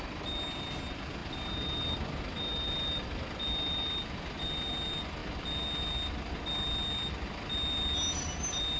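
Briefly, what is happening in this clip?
Warning beeper of a hydraulic under-floor van wheelchair lift sounding while the platform stows: an evenly repeating high-pitched beep over a steady low hum.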